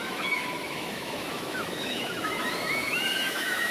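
Steady rush of falling and splashing water from a water-park play structure, with children's high-pitched shrieks and shouts over it from about two seconds in. Near the end, the giant tipping bucket's water crashes down onto the crowd.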